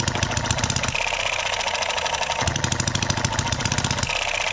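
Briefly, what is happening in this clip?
Enjomor 6cc single-cylinder hit-and-miss model engine running: short runs of rapid firing alternate with stretches of coasting, over and over. The governor is not latching the engine out into true hit-and-miss, and the mixture is still being tuned.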